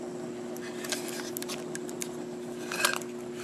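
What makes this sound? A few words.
plastic packaging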